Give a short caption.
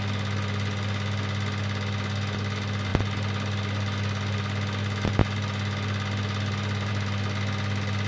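Cine film projector running: a steady motor hum with a few sharp clicks scattered through it.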